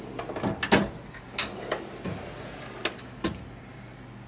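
Steel tool chest drawers sliding and being shut and opened, giving a handful of sharp clunks and clicks. The loudest comes about a second in and the last just past three seconds.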